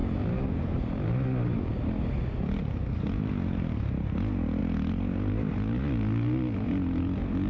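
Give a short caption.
Dirt bike engine ridden hard, revving up and falling back over and over with no pause.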